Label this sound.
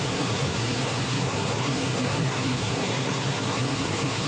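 background hum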